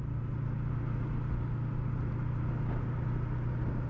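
Yamaha MT-03 motorcycle engine running at a steady, even pitch while cruising at low speed, heard from the rider's seat over a haze of road and wind noise.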